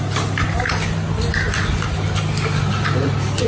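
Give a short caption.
Large plastic toy building blocks clicking and knocking as they are handled and pressed together, in scattered light taps over a steady low hum.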